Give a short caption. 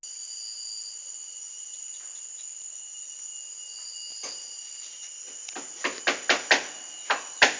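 A steady chorus of insects, crickets or cicadas, holding several high tones.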